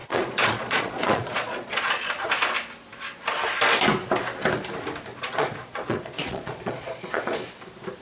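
Steel body-grip trap (a Duke 120) being worked into its bracket on a wooden mink box: irregular metallic clicks, clanks and knocks of the trap's springs and jaws against the mount and the wood. Crickets chirp steadily behind.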